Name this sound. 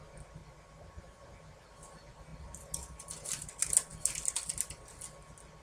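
craft supplies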